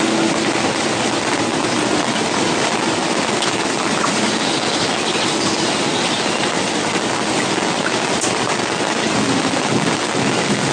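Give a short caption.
Steady rain falling on a pond's surface and the leaves around it: an even hiss dotted with sharp individual drop ticks.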